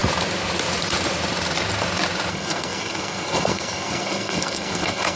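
Cardboard product box being handled and opened, giving scattered light clicks and taps, the sharpest near the end, over a faint steady low hum.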